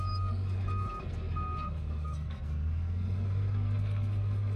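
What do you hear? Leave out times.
Komatsu bulldozer's diesel engine running hard.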